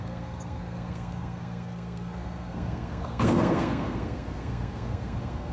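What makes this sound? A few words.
bang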